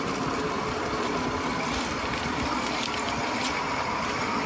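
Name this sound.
track trolley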